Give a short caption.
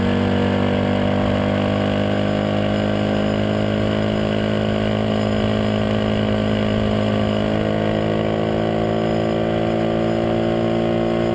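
Monkey mini-bike's small single-cylinder four-stroke engine running at a steady cruise, its note drifting slowly up and down with the throttle.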